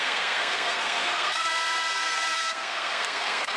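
Loud, steady basketball-arena crowd noise, with a single horn blast lasting just over a second, starting about one and a half seconds in.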